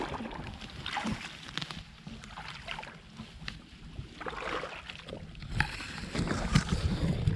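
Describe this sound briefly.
Irregular sloshing and splashing of shallow muddy water as a person wades through it, legs and a woven fish basket pushing through the water and weeds.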